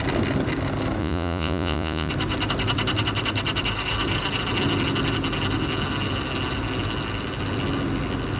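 Small motorized rotating display stand turning, with a faint steady motor hum and a rapid, even ticking from its drive.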